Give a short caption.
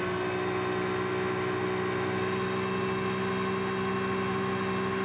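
Speedboat engine running steadily under way, a loud, even drone heard from inside the boat's cabin.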